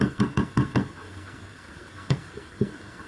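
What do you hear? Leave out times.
Clear acrylic stamp block tapped against a Stampin' Up ink pad to ink a rubber stamp.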